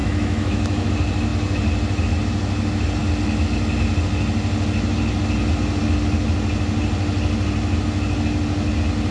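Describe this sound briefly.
Natural gas electric generator running steadily under a 300 kW load: a loud, constant low rumble with a steady hum on top.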